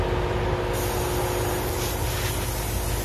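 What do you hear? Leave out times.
Water rushing through a just-opened wheel-handle shutoff valve as the drained hot-water riser refills.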